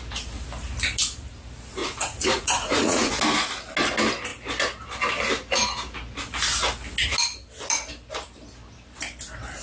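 Metal spoons and chopsticks clicking and scraping against bowls, with the mouth noises of two people eating kimchi stew.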